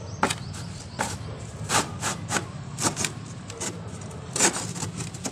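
Thin wooden board knocking and scraping against the slats of a wooden fruit crate as it is worked into place as a middle divider: a string of irregular sharp wooden knocks over a steady low hum.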